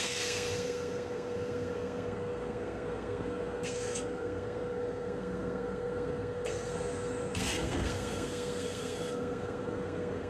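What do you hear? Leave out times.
Metro-North M7 railcar toilet flushing: short rushes of water and air clearing the stainless steel bowl, over a steady hum.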